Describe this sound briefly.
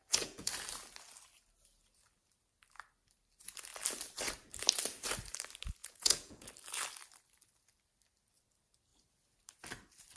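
A large mass of thick, bead-flecked slime squeezed, stretched and folded by hand, giving squishy crackles and pops in four bursts with short quiet pauses between them.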